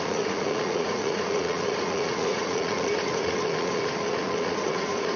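Ceiling fan running steadily: an even rush of moving air with a constant hum under it.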